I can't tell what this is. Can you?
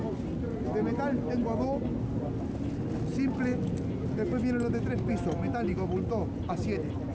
Speech > Conversation / Crowd
Vendedor de grinder smoking
Vocal sound of a street vendor on a bus offering smoking grinders and in conversation with customers.
South, Chile, America, recording, field, Valparaiso, vendor